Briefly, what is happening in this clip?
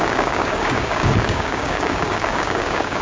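Steady rain pattering on a surface, with three louder single taps spread through it.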